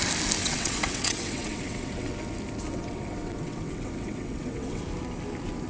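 Beaten eggs poured into a hot camping pot of frying meat, sizzling loudly at first and dying down to a quieter steady sizzle within about two seconds, with a few light clicks.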